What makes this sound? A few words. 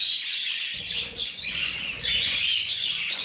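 budgerigar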